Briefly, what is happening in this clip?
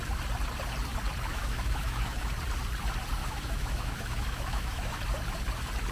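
Fountain water splashing steadily as a dome-shaped jet falls back onto the grate-covered basin, an even rushing with a low rumble underneath.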